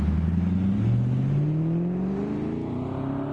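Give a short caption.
Ferrari 599 GTO's V12 engine pulling away under acceleration.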